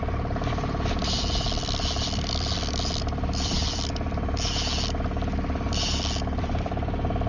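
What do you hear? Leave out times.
Okuma Magda Pro line-counter trolling reel being cranked, its gears and clicker ratcheting rapidly. Under it the boat's outboard motor drones steadily.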